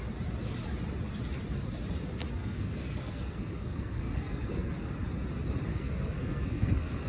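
Steady low rumble of distant road traffic mixed with wind buffeting the microphone.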